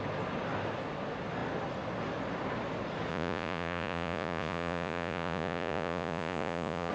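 Steady rumble of heavy diesel machinery working in a coal yard.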